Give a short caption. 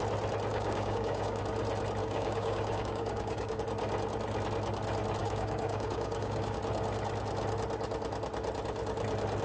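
Domestic sewing machine starting up and running steadily at a fast, even speed, free-motion stitching with its feed dogs lowered, the needle's rapid strokes running together into a continuous chatter.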